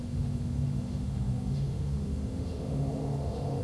Wlodzimierz Puchalski was a polish pioneer of nature photography and popular science and nature films. Recording was made in front of his summer house in the village Morusy (Northeastern Poland) where he made several films about the animals of Narew and Biebrza rivers.
15 July 2017, 13:05